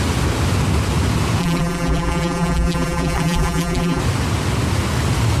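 Steady heavy rain: an even hiss with a low rumble underneath.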